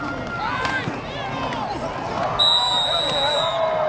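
Football stadium crowd with many voices shouting at once; about two and a half seconds in, a referee's whistle sounds one steady high note for over a second, blown to end the play.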